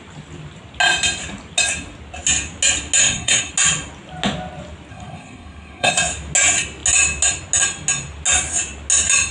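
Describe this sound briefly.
Chopsticks clinking and scraping against a metal saucepan as fried instant noodles are stirred and scooped out.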